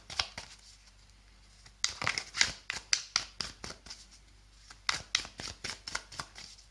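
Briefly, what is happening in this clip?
A tarot deck being shuffled by hand.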